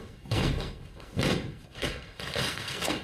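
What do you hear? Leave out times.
A large paper photo backdrop being punched through and torn open from behind.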